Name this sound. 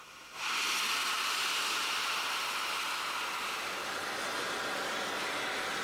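steam locomotive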